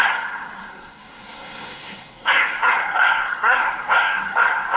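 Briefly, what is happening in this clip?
Tree-barking hunting dog bay-barking at a treed capercaillie hen.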